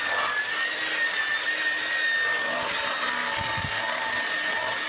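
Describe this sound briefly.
Angle grinder running steadily with a high whine while it sands cedar root wood.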